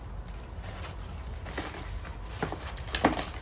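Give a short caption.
Paper gift bag and its satin ribbon rustling as they are handled and untied, with a few short, soft crinkles spread through.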